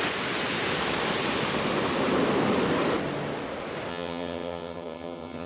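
Ocean surf breaking and washing up a pebble beach, a steady rush of water. It drops to a quieter wash about three seconds in, and a few light clicks come near the end.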